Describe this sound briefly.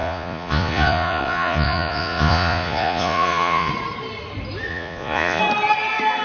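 A basketball dribbled and bouncing on a wooden sports hall floor, the thuds echoing in the large hall. Players and spectators shout indistinctly throughout.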